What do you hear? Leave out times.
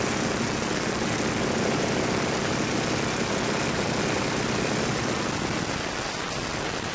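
Boeing Stearman biplane's radial engine droning steadily in flight under heavy wind rush on the microphone in the open cockpit.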